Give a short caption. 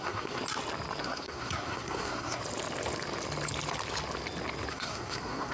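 Sour soup boiling steadily in a large metal pot over a charcoal stove.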